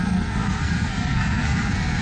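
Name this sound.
siren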